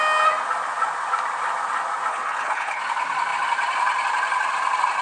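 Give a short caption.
Sound-decoder audio from a model of the SNCF CC 65505 diesel locomotive, played through the model's small speaker.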